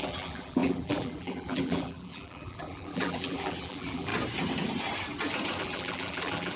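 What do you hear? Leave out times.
Fully automatic wire crimping and housing-inserting machine cycling.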